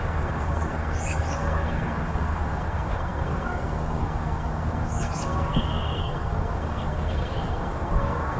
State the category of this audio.
Soundscapes > Nature